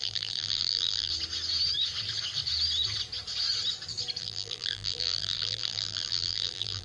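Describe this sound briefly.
Dense, unbroken high chirping of small birds, a bird-luring (pikat) call played to draw small birds down to the perch. Wind rumbles unevenly on the microphone underneath.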